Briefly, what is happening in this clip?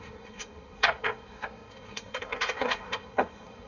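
Scattered light clicks and taps from small metal and acrylic parts of a Solidoodle 3D printer's extruder hot end being handled, as the brass heater barrel is worked free of its insulator by hand.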